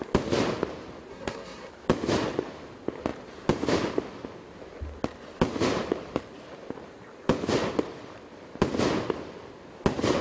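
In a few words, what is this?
firework cake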